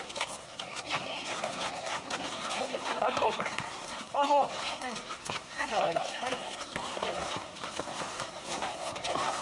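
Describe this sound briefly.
Basketball players shouting and calling to one another during play on an outdoor court, with scattered knocks of the ball bouncing and shoes striking the pavement.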